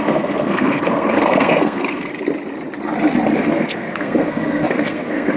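30 lb MotorGuide electric trolling motor running steadily at a high speed setting while submerged in a bucket of water, its propeller churning the water under full load at about 14.5 amps.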